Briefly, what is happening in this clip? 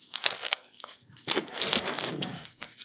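Hard plastic sports-card holders being handled.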